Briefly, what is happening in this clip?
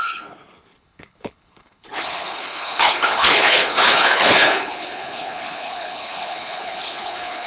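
Irregular knocks, clicks and rattles over a steady high hum.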